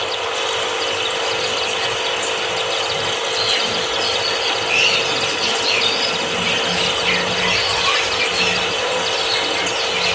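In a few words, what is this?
background noise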